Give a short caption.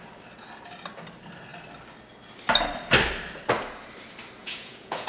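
Wire whisk clinking and scraping against a glass baking dish while stirring liquid jello mix.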